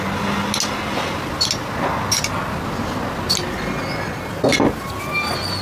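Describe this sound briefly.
Kitchen handling noises while melted butter is poured over stacked dough sheets and brushed on.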